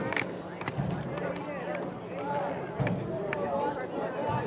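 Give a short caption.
Spectators at an outdoor youth football game chatting and calling out, several voices overlapping.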